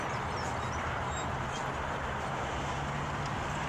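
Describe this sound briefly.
Steady vehicle engine hum with an even rumbling noise and no change in level.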